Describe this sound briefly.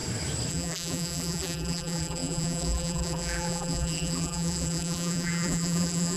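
Crickets trilling steadily in the background over a low hum.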